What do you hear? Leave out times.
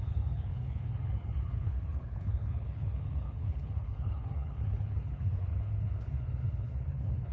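Wind buffeting the microphone: a heavy, unsteady low rumble that never lets up, with faint voices of passers-by far beneath it.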